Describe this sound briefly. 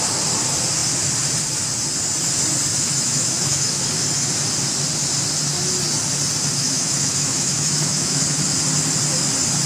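Steady high-pitched drone of insects.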